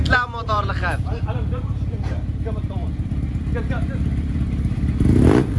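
Motorcycle engine running steadily, a low drone under people talking. Near the end there is a brief louder rush.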